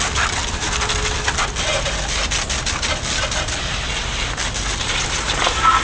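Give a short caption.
Motorcycle being washed: a steady crackling hiss of water spray and suds on the bike.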